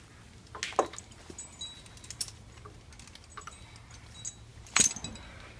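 Scattered light clicks and small metallic clinks from a horse's halter and lead-rope hardware being handled, the loudest about half a second in and again just before five seconds in.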